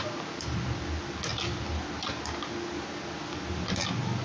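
Scattered sharp clicks of a computer mouse and keyboard, about eight in all, several coming in quick pairs.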